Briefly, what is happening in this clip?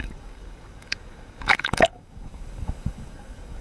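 Small sea waves sloshing and slapping against a camera held at the waterline, with sharp, irregular splashes.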